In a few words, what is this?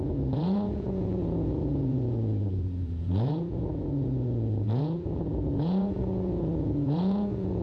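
car exhaust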